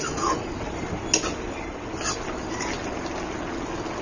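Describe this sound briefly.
Metal clanks and clinks of a lid and utensils against an aluminium kadai, over fish curry sizzling as it simmers.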